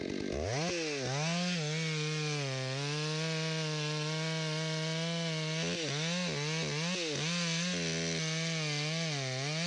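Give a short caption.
Stihl MS 661 chainsaw, a large two-stroke professional saw.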